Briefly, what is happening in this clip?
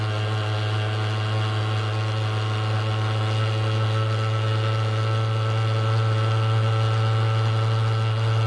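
IGEBA TF35 pulse-jet thermal fogger running steadily with a loud, deep, even buzz while its fuel dosage nozzle is being set.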